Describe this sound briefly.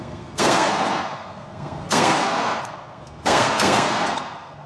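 9mm HK VP9-B pistol fired slowly indoors.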